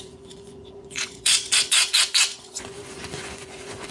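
Aerosol engine cleaner sprayed in five quick short hisses, about four a second, with a fainter hiss just before, degreasing a drill chuck.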